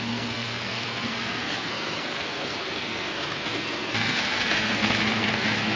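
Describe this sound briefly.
Steady hissing noise with a low hum underneath.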